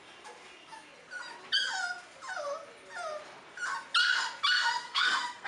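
Bulldog puppies yipping and whimpering as they play: a string of short, high yelps that each fall in pitch, coming louder and closer together from about three and a half seconds in.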